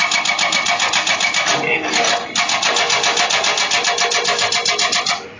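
Excavator-mounted hydraulic breaker hammering rock in rapid, even blows, about ten a second, with a steady ringing tone over them. It runs for nearly two seconds, pauses, gives a short burst, then hammers steadily again and stops shortly before the end.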